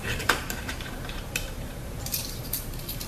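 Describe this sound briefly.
Small steel bolts clinking and clicking as they are handled and dropped into their holes in a ZF 5HP24 transmission valve body, a dozen or so light, irregular metallic taps.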